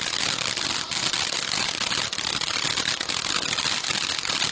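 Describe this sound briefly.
Röder Sprotzel Box firework fountain burning with a steady hiss and dense crackling.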